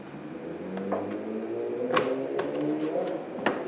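A few sharp clicks and knocks as a car trunk's side carpet lining is pulled back from the plastic trim around the tail light, over a low, wavering hum.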